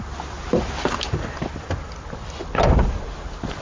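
Car door being handled: a few light clicks and knocks, then one heavier thump about three seconds in as the door is shut.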